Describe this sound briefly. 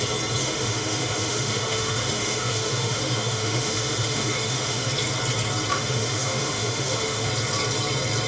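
Toilet tank refilling after a flush: a steady hiss of water running through the fill valve.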